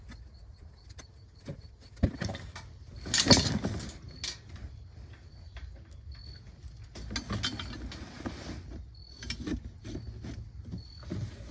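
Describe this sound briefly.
Metal frame and padded seat of a climbing treestand being handled in its cardboard box: scattered clanks, knocks and cardboard rustles.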